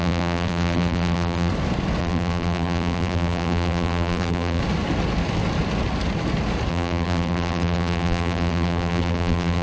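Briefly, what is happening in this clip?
Heavy rain drumming on a car's roof and windows, heard from inside the cabin as a steady, even hiss over the low hum of the car's engine idling.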